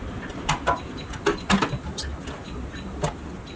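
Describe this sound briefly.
Painted pressed-steel parts of a 1962 Tonka toy semi-trailer clicking and tapping against each other as they are fitted together by hand: about a dozen sharp, irregular clicks.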